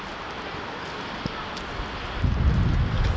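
Outdoor ambience: a steady hiss, then from near two and a half seconds in, wind buffeting the microphone with a loud, uneven low rumble.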